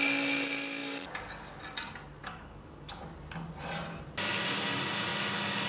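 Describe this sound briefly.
Wood lathe turning a cup blank while a turning tool cuts inside it.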